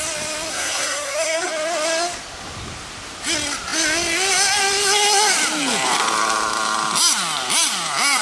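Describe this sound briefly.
Nitro RC buggy engine revving in a high pitch, its note rising and falling again and again with the throttle as the buggy climbs a steep dirt slope.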